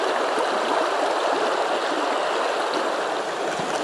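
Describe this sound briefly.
River water flowing steadily.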